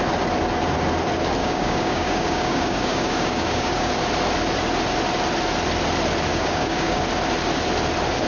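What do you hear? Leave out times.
Class 37 diesel-electric locomotive (37417) idling at a standstill.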